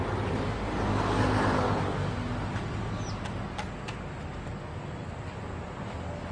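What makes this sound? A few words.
vehicle engine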